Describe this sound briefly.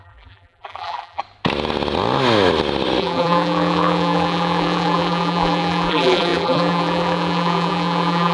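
A Maruyama 31 cc two-stroke top-handle chainsaw starts and is held at high revs.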